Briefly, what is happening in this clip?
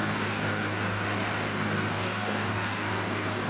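Penta TMR feed mixer running steadily while its vertical auger turns and processes hay in the tub: an even, low mechanical hum with no change in pitch or load.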